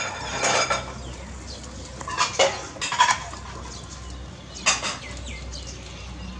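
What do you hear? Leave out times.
Short, high-pitched animal calls, repeated several times at irregular intervals, with a few sharp clicks between them.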